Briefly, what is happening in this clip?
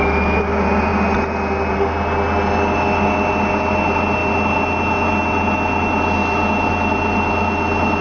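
Electric stand mixer whisking eggs and sugar.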